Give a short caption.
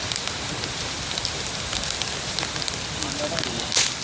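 Wood fire crackling in a fire pit: irregular sharp pops and snaps, some much louder than the rest, over a faint hiss.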